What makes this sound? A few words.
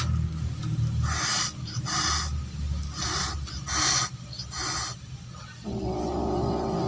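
kitten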